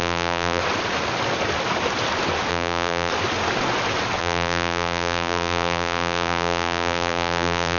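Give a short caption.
Steady rushing of a shallow river over gravel.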